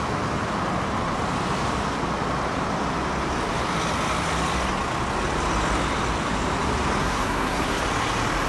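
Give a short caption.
City street traffic.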